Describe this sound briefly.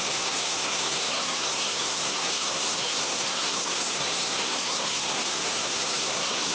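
Steady rain falling on tree leaves, an even hiss of drops.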